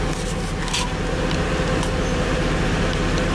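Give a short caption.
Pickup truck engine running steadily at idle, a low rumble, with a few light clicks from the box or camera being handled.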